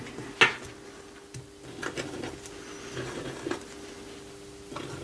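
Two sharp taps about half a second apart near the start, then soft scratching and light ticks of a white gel pen on watercolour paper, over a steady low hum.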